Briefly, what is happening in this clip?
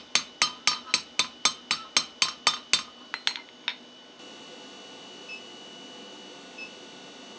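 Hand hammer striking a red-hot steel tube held in a V-block on an anvil, forging a taper.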